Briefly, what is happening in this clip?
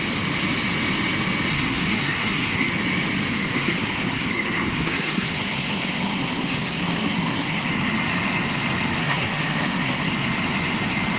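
Medical helicopter sitting on the ground with its turbine engine running: a steady, even engine noise with a faint high whine.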